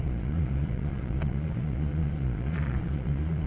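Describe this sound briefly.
Jet airliner cabin noise while taxiing: a steady low rumble of engines and rolling, with a few faint clicks.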